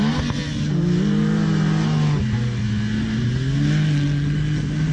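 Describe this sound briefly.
Off-road race vehicle engines revving and easing off, their pitch rising and falling as they race around a dirt track.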